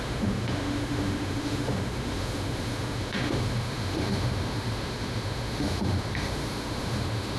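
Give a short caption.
Garlic spread and chopped seasoning sizzling in a nonstick frying pan, stirred and scraped with a wooden spoon.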